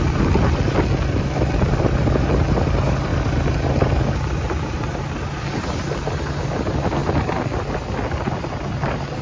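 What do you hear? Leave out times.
Motorcycle tricycle engine running steadily on the move, a constant low hum under heavy wind noise on the microphone.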